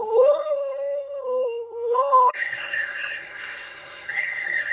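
A long canine howl that dips and rises again in pitch, then holds, and cuts off abruptly about two and a half seconds in. Short phrases of bird chirps over a steady hiss follow.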